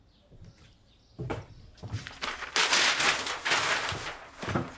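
Paper and marker sounds at a flip-chart pad: a knock about one and a half seconds in, then about three seconds of dense, scratchy rustling.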